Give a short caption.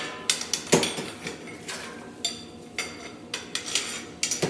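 A long cane tapping and scraping on the floor in irregular light clicks as a blindfolded walker feels her way, with a few louder knocks.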